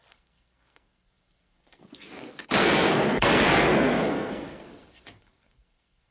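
Two gunshots in quick succession, a little over half a second apart, followed by a loud reverberant crash that dies away over about two seconds. A short rising noise comes just before them.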